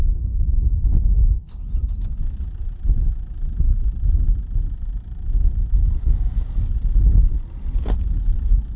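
Fiat Ducato camper van's engine running, a heavy uneven rumble, with two sharp clicks near the end.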